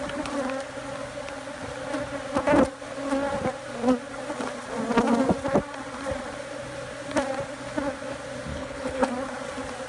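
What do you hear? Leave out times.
A mass of disturbed Africanized honeybees buzzing all around, a steady loud drone, as their colony is cut out from under wooden floorboards. A few sharp knocks sound through it.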